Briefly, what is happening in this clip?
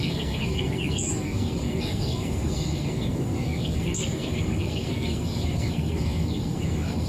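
Small birds chirping steadily in the background over a constant low ambient rumble.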